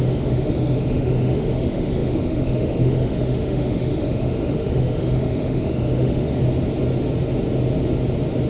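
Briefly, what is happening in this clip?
Jet engines of a Boeing 747-400, GE CF6-80C2 turbofans, heard from inside the cabin at taxi power as a steady low drone with a constant hum.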